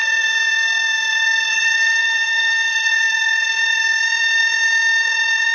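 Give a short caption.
A continuous, steady high-pitched tone with overtones, alarm-like, held without a break.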